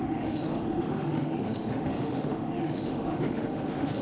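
Demtec potting machine and Urbinati RW8 transplanter line running at production speed: a steady conveyor and motor hum with a constant tone, light clatter of pots and mechanism, and a short high blip repeating about every second and a bit.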